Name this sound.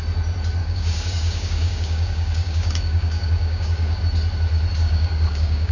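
diesel locomotive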